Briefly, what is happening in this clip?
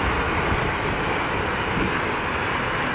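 Dassault Falcon 2000LX business jet's twin turbofan engines running steadily as the jet rolls on the ground: an even rush of jet noise with a faint high whine over it.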